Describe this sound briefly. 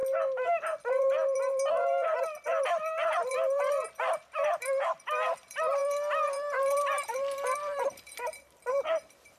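A pack of beagles baying while trailing a rabbit.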